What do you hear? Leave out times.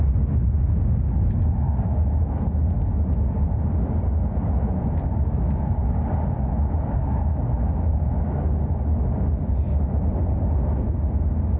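Inside the passenger cabin of the Rapid Marine Liner electric train running at speed over a steel truss bridge: a steady low rumble of wheels on rail, with the hum and rush of the moving train on top.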